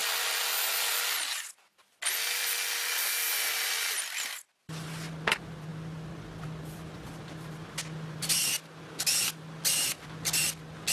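Corded jigsaw cutting through two stacked sheets of 18 mm pine plywood: it runs steadily for about two seconds, stops briefly, then cuts for another two and a half seconds. From about halfway through, a cordless drill runs in a string of short bursts, driving screws into plywood.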